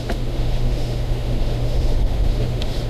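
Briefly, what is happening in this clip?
A steady low rumble throughout, with a few faint light clicks from a cable end fitting being hand-threaded onto the threaded end of a boat throttle/shift control cable.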